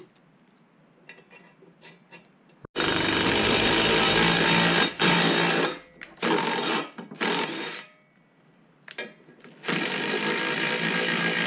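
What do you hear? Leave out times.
Cordless impact tool hammering in five bursts.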